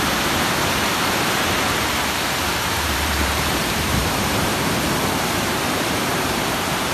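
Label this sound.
ocean surf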